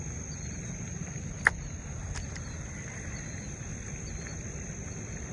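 Outdoor pond-side ambience: a steady high insect drone, typical of crickets, over a low hiss, with faint short chirps and one sharp click about one and a half seconds in, followed by a fainter one.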